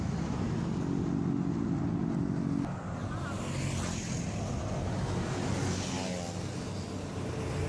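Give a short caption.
Close, heavy road traffic: engines running and tyres on the road, with vehicles passing one after another.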